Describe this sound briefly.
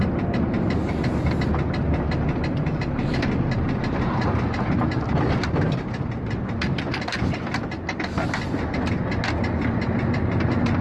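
Road vehicle heard from inside its cabin while driving.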